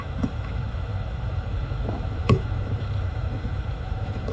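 One sharp click about halfway through, with a few faint clicks around it, as fingers work open the hinged nose cargo door of an Airbus BelugaXL scale model.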